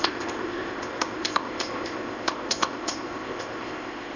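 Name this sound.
button clicks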